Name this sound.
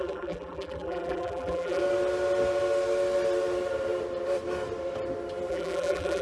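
steam whistle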